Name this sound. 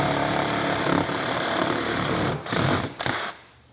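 power tool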